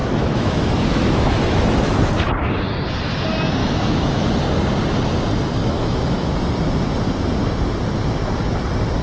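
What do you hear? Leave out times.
Whitewater of a boulder-strewn river rapid rushing loudly and steadily.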